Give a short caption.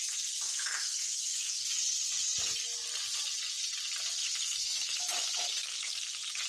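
Chopped garlic frying in hot oil in a non-stick wok.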